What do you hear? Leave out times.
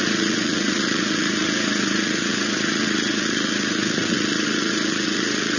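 Small stationary engine on a wooden stand running steadily at one constant speed.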